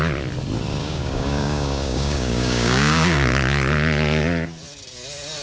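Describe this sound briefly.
Dirt bike engines revving hard as riders pass close by one after another, the pitch rising and falling with the throttle.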